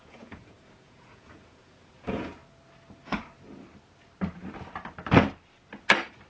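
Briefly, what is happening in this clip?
Plastic knocks and clicks as the motor head of a Kärcher WD3 wet-and-dry vacuum is set onto its plastic container and its latches are snapped shut. About a dozen irregular knocks.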